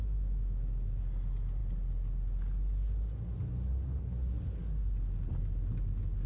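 Low, steady rumble of a Ford Fiesta driving slowly, heard from inside the cabin: engine and tyre noise.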